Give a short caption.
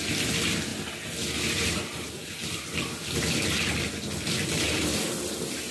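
Water running and splashing irregularly as hair is wetted and washed.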